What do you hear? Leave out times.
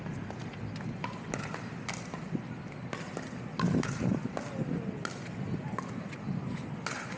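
Pickleball rally: paddles popping against the hollow plastic ball, with bounces on the asphalt, heard as a string of irregular sharp clicks over steady city background noise.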